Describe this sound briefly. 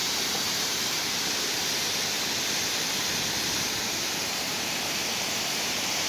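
Heavy rain pouring down in a steady, even hiss over a flooded street.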